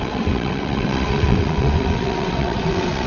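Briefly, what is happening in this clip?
Berlin U-Bahn IK-series trains moving through the station: the electric traction drive whines in several tones that glide up and down in pitch over a steady wheel-on-rail rumble, with a few heavy thumps.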